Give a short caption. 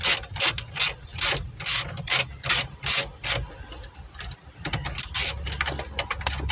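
Small hand ratchet with a 7 mm socket clicking as it backs out the radio's mounting screws. The clicks come in runs.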